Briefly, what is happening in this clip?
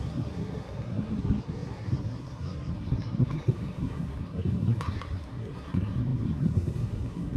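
Wind buffeting the microphone of a camera carried while riding a bicycle: a steady, low, gusting rumble.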